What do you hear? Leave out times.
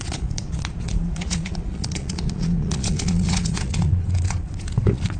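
Foil trading-card booster pack crinkling as it is handled and cut open with scissors, a dense run of rapid crackles, with the cards slid out of it.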